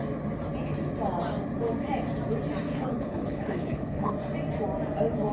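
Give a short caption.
Elizabeth line Class 345 train running through a tunnel, heard from inside the carriage: a steady rumble with a motor hum and a whine.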